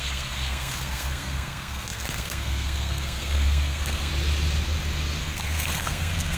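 A steady low rumble that swells to its loudest about halfway through, with a few sharp snaps and crackles as hands break apart the soft, rotten wood of a dead coconut log.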